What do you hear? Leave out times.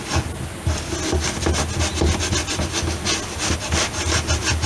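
A heated flat knife blade scraping and prying under a glued acoustic guitar bridge, working the glue joint loose. Soft scrapes and small wooden ticks come at uneven intervals.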